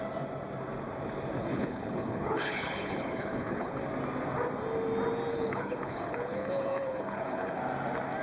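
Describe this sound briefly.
Long-distance passenger train of Russian sleeper coaches rolling slowly through a station under a glass train shed: a steady rumble of wheels on rails with scattered clicks.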